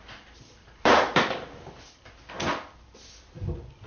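Wooden bathroom vanity drawers and cabinet doors being yanked open and shut in a hurried search: a loud clatter about a second in, another about a second and a half later, then fainter knocks near the end.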